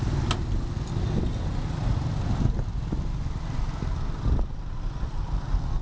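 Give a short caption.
Riding a small motorbike through town traffic: the bike's engine running under a steady low rumble of wind and road noise, with other motorbikes and cars going by.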